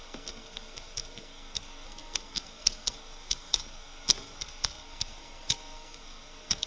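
Computer keyboard typing: uneven key clicks, a few a second, as a short phrase is typed.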